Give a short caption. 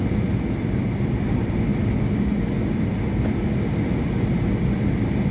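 Steady cabin noise inside a Boeing 737-800 descending on approach: the hum of its CFM56-7B turbofan engines and the rush of air past the fuselage, heard from a window seat over the wing, with a few steady tones running through it.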